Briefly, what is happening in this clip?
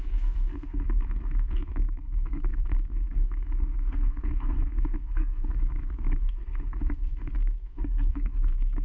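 Wind buffeting the microphone while riding a touring bicycle, with road rumble and rattles.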